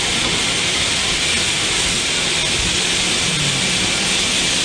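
Steady hiss of steam escaping from a double-headed pair of steam locomotives, the steam leaking out around the cylinders and wheels.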